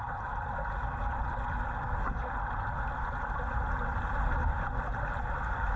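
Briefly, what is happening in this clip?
Steady underwater rush and rumble of aerated water in a large aquarium tank, heard through a submerged camera.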